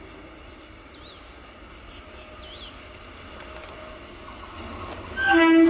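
An Indian Railways EMU local train approaches with a faint low rumble and a few bird chirps. About five seconds in, it sounds a short, loud blast of its horn.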